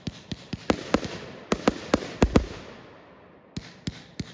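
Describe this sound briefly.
500-gram consumer firework cake (Unleashed) firing: volleys of sharp shots as the tubes launch and break overhead, with crackling trailing after each volley and short lulls between.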